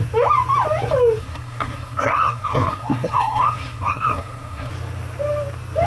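Short, high-pitched whining calls that waver up and down in pitch, in two clusters, over a steady low hum.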